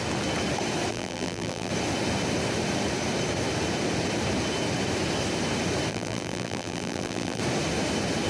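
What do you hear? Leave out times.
A swollen river rushing steadily, the full flow of water in flood.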